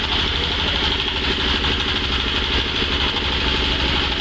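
Rotating-drum grain washer running steadily, its small drive engine running with a constant low drone and a steady hiss as the beans tumble through the drum.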